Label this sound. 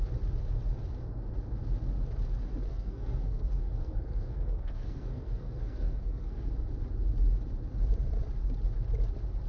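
car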